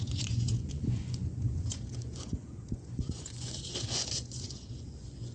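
Fresh snow crunching and crackling as it is disturbed, with a few soft thumps about two and a half seconds in.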